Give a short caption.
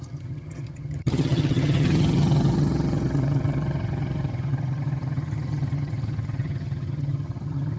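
A small motorcycle engine running, with a rapid, even beat of firing pulses.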